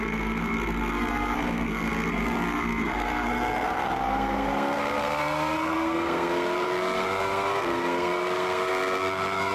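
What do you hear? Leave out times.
2016 Aprilia Tuono V4 1100 Factory's V4 engine at full track pace through a baffled Austin Racing GP1R exhaust, heard from the rider's seat.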